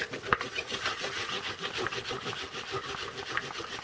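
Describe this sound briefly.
Wooden board rubbed rapidly back and forth over a tightly wound cotton-and-ash fire roll on a plank.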